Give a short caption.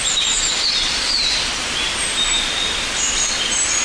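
Small birds chirping and twittering, many short high calls in clusters with brief lulls between them, over a faint steady hiss.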